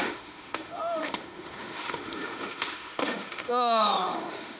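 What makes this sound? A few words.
skateboard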